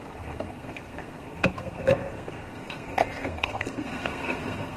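A metal spoon and fork clinking lightly against a ceramic soup bowl while eating bakso: a handful of short, separate clicks over a quiet background.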